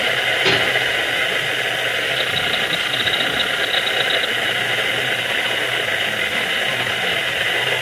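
Steady equipment hum inside a JR West 221 series electric train, with two sharp clicks right at the start and a short run of fast, high ticks about two to four seconds in.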